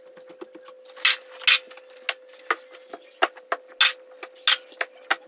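About ten irregular sharp clicks and knocks of small hard objects, the loudest about a second in and about four seconds in, over a faint steady hum that drops slightly in pitch near the end.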